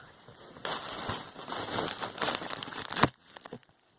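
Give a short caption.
Dry wood-shaving bedding rustling and crackling as it is disturbed.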